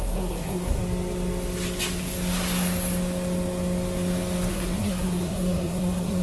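Steady low hum with several even pitched tones, the ship's machinery heard inside a ferry cabin. It stops abruptly shortly before the end.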